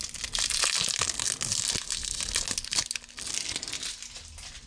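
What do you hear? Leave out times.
Clear cellophane candy wrapper crinkling and tearing as it is picked apart and pulled off a hard swirled lollipop, close to the microphone.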